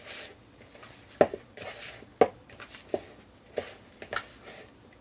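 Hand kneading a soft almond-flour and egg-white dough in a plastic mixing bowl: dull knocks, roughly one a second, as the dough is pressed against the bowl, with soft squishing and rubbing between them.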